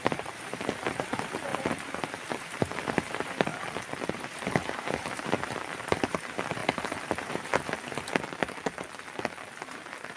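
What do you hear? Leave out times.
Heavy tropical rain falling steadily.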